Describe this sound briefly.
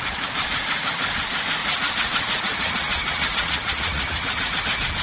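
Kaman K-MAX helicopter's intermeshing twin rotors spinning up on the ground. The turbine whine rises slightly in pitch under a rapid, even blade chop that quickens as the rotors gather speed.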